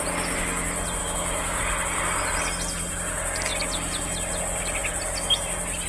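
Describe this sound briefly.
Steady, high insect buzz from the surrounding scrub.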